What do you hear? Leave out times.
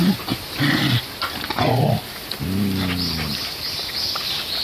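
Young Cardigan Welsh Corgis vocalising as they play.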